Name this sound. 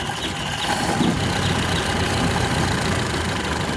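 model railroad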